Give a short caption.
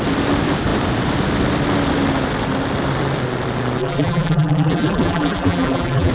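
Model airplane's motor and propeller droning steadily in flight, heard from a camera on the plane, with heavy wind rush over the microphone.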